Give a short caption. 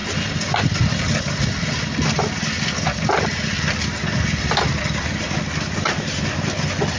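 JCB 3DX backhoe loader's diesel engine running steadily as the machine drives.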